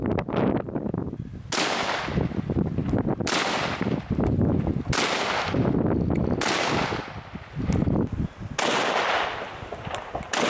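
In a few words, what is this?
rifle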